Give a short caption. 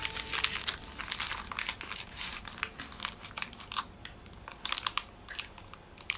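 Foil wrappers of Tunnock's Caramel Wafer four-packs crinkling as they are handled and restacked. The crackles come in irregular bursts.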